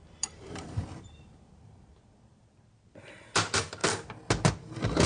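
Steel box-end wrenches clicking and clinking against crankcase stud nuts as they are fitted and tightened by hand. A couple of light clicks come first, then from about halfway a quick run of loud metal clinks.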